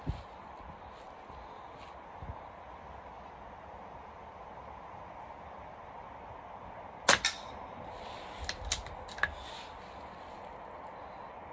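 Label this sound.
air rifle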